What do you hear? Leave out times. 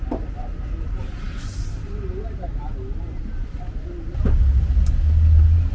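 Street ambience.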